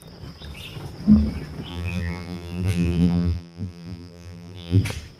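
Forest ambience: insects droning steadily at a high pitch, with a few short bird chirps. Several soft low rustles and thumps are heard now and then.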